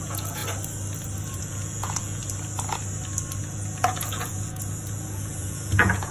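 A steel spoon dropping lumps of ghee into a kadai of melted ghee, tapping and scraping against the pan in a few light clicks, the loudest about five and a half seconds in, over a steady low hum.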